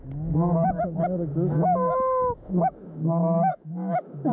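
Hand-held goose calls blown in a rapid series of short honks, with one longer held note about two seconds in, calling to a flock of geese overhead to bring them in.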